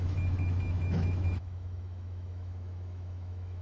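MRI scanner running: a steady low drone with rapid high-pitched beeping pulses, about five a second. The beeping and most of the drone cut off suddenly about one and a half seconds in, leaving a fainter low hum.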